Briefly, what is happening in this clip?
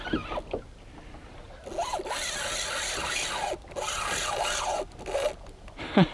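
Spinning reel being cranked while a hooked fish is fought from a plastic kayak.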